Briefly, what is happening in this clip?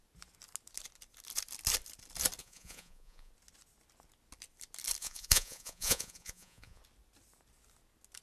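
Foil trading-card pack wrappers being torn open and crinkled by hand, in irregular bursts of tearing and crackling.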